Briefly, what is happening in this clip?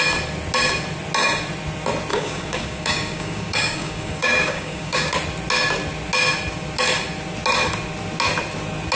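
A metal fork crushing boiled potatoes in an aluminium saucepan.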